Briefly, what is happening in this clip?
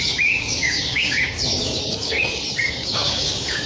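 Common bulbul singing.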